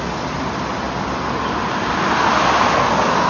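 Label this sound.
road traffic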